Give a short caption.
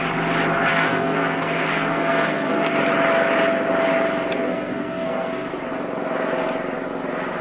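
Helicopter circling overhead.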